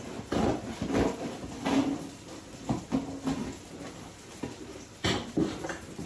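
Scissors cutting and scraping through packing tape on a cardboard box, with rustling and irregular knocks against the cardboard; the sharpest knock comes about four and a half seconds in.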